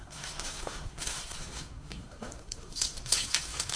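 Foil trading-card pack wrapper being torn open and crinkled by hand, in irregular crackles.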